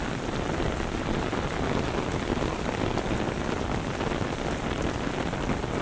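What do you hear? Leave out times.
Heavy downpour of rain pouring onto paved street and puddles, a steady dense hiss of rain hitting the ground.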